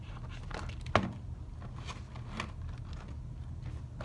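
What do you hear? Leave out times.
Crunchy baked coconut chips being chewed.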